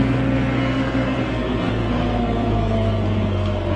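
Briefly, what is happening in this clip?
A tractor-type engine running steadily at idle.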